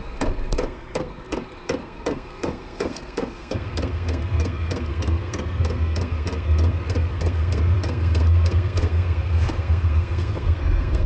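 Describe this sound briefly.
Chinese-style diesel air heater starting up.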